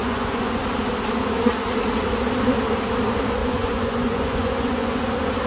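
Swarm of honeybees buzzing steadily: a dense cluster on a box with many bees flying close around it.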